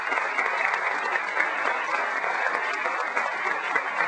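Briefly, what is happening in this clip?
Audience applauding.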